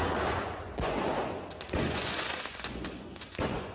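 A 60-shot sky shot firework cake firing: a hissing rush of launches broken by three sharp bangs, with a spell of fine crackling about two seconds in.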